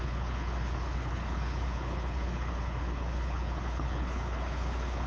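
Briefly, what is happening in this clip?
Steady low drone of an idling truck engine.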